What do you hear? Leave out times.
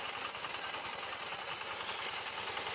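VST Shakti 130 DI power tiller's single-cylinder diesel engine running steadily with a fast, even knock while it drives a front-mounted reaper attachment cutting standing wheat.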